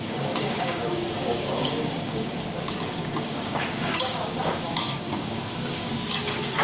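Vegetables and kimchi sizzling in a shallow pan while metal spoons stir and toss them, with scattered clicks and scrapes of the spoons against the pan.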